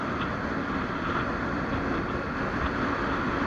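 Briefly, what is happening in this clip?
Riding on a 1994 BMW F650 motorcycle: wind rushing over the microphone with the engine underneath.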